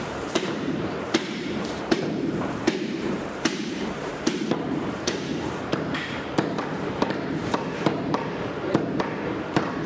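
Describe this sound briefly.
Butchers' knives chopping beef on wooden cutting boards.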